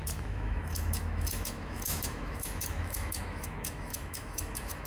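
Curved grooming scissors snipping the fur on a dog's muzzle: quick, sharp snips, several a second.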